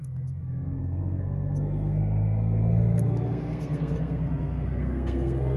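Semi truck's diesel engine rumbling low as the rig pulls out and drives past, growing louder about two and a half seconds in.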